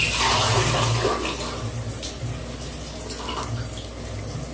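A brief rush of running or poured water that starts suddenly and fades over about a second and a half, followed by a few faint clicks.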